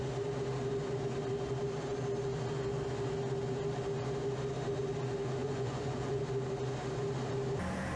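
Steady cockpit noise of a Su-25 attack jet in flight: its twin turbojets and rushing air, with a steady hum tone. The sound changes abruptly just under half a second in and again near the end.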